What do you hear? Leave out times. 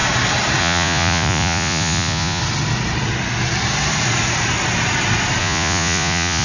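Low-pressure softwash spray hissing from a hose nozzle onto a stucco wall.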